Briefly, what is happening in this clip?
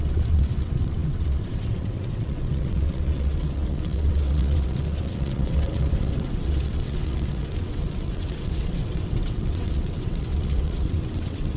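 Heavy rain pouring down in a thunderstorm.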